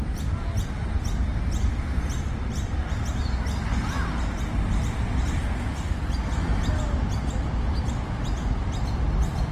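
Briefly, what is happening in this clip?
City park ambience: a steady low traffic rumble from the adjacent street, with a few birds chirping and faint regular ticking.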